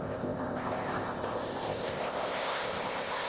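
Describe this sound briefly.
Toyota Land Cruiser Prado rally car driving hard on a dusty dirt track: its engine running at speed under a steady rush of tyre and wind noise.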